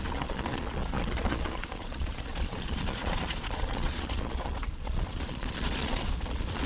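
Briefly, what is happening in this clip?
Wind buffeting the microphone of a rider-mounted action camera as a mountain bike rolls fast down a dirt trail, with tyre noise and knocks and rattles from the bike over rough ground.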